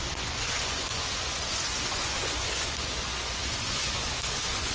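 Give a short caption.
Dry fallen leaves crackling in scattered small bursts, as of slow, careful footsteps through leaf litter.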